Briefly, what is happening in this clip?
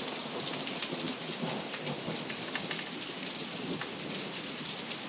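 Rain falling steadily in a thunderstorm, a continuous hiss of drops on the ground.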